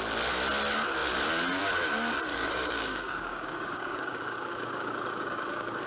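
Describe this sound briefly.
Vintage trials motorcycle engine heard close up from on board, running at low speed through a trials section.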